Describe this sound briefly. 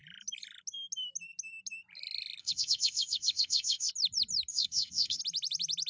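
Canary singing.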